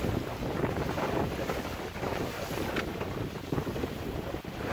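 Wind buffeting the microphone over the rush and slap of the bow wave of a small open sailboat under way in a chop, with irregular splashes as the bow meets the waves.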